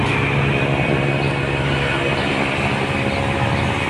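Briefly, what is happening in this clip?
Engine noise of passing motor vehicles.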